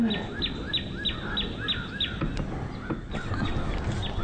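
A songbird repeating quick down-slurred whistled notes, about four a second, with a brief pause about three seconds in.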